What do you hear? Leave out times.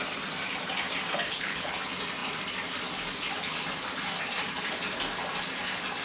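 A bath tap running into a bathtub: a steady rush of water.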